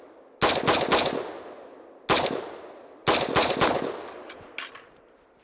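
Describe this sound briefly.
Arsenal Democracy AD-15 AR pistol firing loud semi-automatic shots in quick strings of two to four, each with a ringing echo, separated by short pauses for a timed drill that includes a magazine reload.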